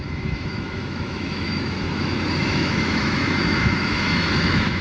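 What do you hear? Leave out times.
Boeing 757-200 jet engines running as the airliner taxis.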